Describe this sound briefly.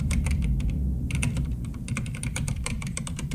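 Typing on a computer keyboard.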